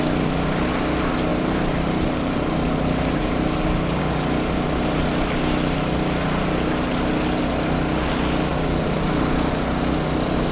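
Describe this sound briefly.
Small Honda 2000 portable generator's engine running at a steady speed, a constant hum with an unchanging pitch.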